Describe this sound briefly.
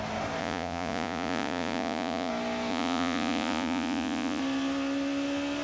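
Lola T292 sports racing car's engine heard from the open cockpit under hard driving, its note rising with speed and stepping down with gear changes.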